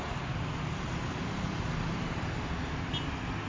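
Road traffic at a busy junction: cars and a small pickup truck passing, a steady low rumble of engines and tyres. A brief faint high chirp comes a little after two and a half seconds in.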